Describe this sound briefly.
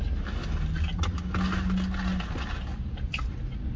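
A person chewing and biting into fast food (curly fries and a chicken sandwich), with a few sharp clicks.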